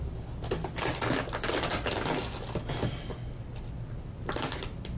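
Dry crackling and rustling of loose pipe tobacco being pinched and pressed into a pipe bowl. It comes in two bursts of quick clicks: one lasting about a second and a half starting just under half a second in, and a shorter one about two-thirds of the way through.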